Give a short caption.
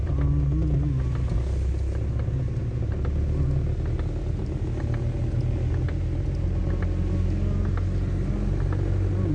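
Steady low rumble of a car driving on a rain-soaked road, heard from inside the cabin: engine and tyres on wet tarmac.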